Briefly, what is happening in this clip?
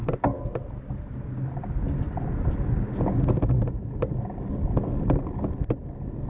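Wind buffeting the microphone of a camera mounted on a moving bicycle.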